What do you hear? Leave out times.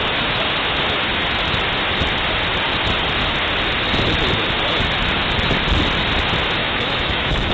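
Live fire from an M1A1 Abrams tank's 120 mm main gun.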